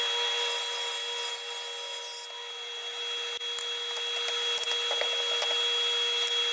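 Wooden boards and a toggle-clamp jig being handled and slid across a table saw top: scraping with a few light knocks in the second half, over a steady machine hum.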